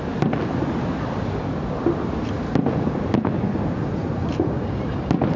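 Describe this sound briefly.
Aerial firework shells bursting: about six sharp bangs at uneven intervals, over a steady background noise.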